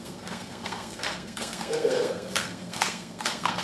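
Sheets of paper being rolled and taped into cylinders: irregular paper crinkles and light taps.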